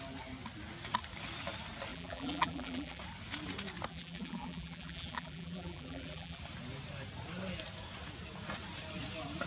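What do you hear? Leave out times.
A few short, high squeaky animal calls over a faint outdoor background.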